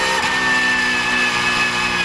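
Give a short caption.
Porsche 991 GT3 Cup car's flat-six racing engine heard from inside the cockpit, its note climbing and falling in long sweeps as the driver works through the gears.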